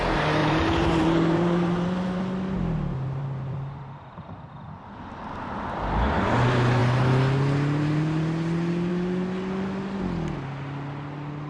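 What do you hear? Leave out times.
The 2023 Volvo XC90 B6's 2.0-litre turbo-petrol four-cylinder pulling hard under acceleration.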